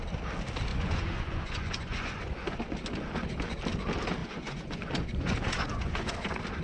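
Mountain bike descending a rough dirt singletrack at speed: a steady rumble of tyres and air rushing past, broken by many sharp clicks and rattles from the bike over the bumpy ground.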